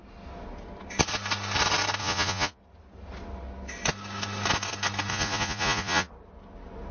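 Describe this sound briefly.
MIG welder laying short welds on steel box section.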